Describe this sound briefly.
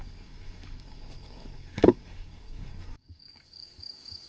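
Hand tool scraping and knocking the bark off a log in a rapid, irregular series of strokes.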